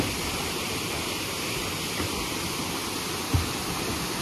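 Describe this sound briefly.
Waterfall pouring into a rock pool: a steady, even rush of falling water, with a few brief low thumps now and then.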